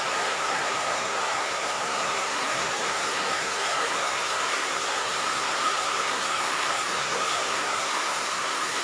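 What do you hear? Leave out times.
Heavy tropical rain pouring down steadily onto the roof, yard and porch, a constant loud hiss.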